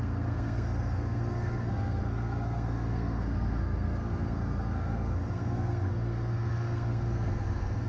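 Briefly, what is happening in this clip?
John Deere X585 garden tractor's engine running at a steady speed under load as the tractor pushes snow with its front plow blade.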